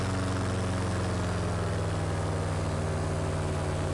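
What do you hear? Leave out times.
Paramotor's two-stroke engine and propeller running steadily under power through a low touch-and-go pass.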